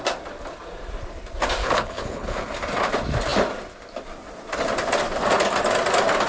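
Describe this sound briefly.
Scrap metal being handled and moved: irregular clanks and knocks.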